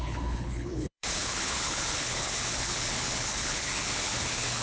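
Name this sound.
ambient noise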